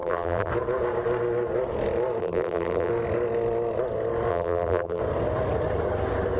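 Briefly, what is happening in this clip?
Yamaha XJ6's 600 cc inline-four running loud through an 8-inch straight exhaust pipe with no muffler, on the move at low speed, its pitch wavering up and down a little as the throttle is worked.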